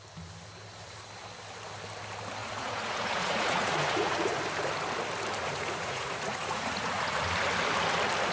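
Surf washing onto a sandy beach: a broad rushing wash of water that fades in from faint and is at its loudest from about four seconds in, with a faint steady low hum beneath it.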